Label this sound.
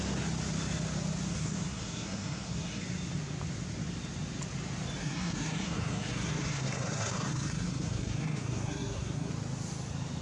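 engine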